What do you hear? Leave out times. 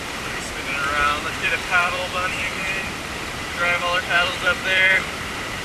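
Indistinct voices of people talking in the raft over the steady rush of fast river water.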